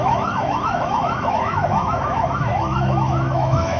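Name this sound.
siren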